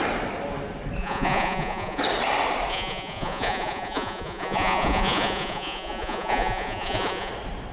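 Squash rally: a quick series of sharp hits as the ball strikes the rackets and the court walls, each one echoing in the court, with short squeaks of shoes on the wooden floor.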